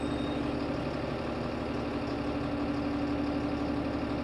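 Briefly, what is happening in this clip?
Solaris Urbino 15 city bus heard from on board: engine and drivetrain running under way, with a pitch that rises and falls as the bus speeds up and slows.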